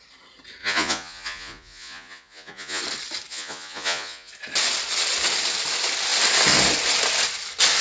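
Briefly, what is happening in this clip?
Plastic cassette tape cases clicking and clacking against each other as a hand sorts through a box of tapes. In the later part comes a longer, louder stretch of crinkling, rustling plastic packaging being handled.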